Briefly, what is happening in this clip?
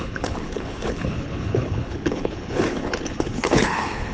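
Handling noise of a technician working at an AC condenser: scattered light clicks and rustles of hands, tools and clothing.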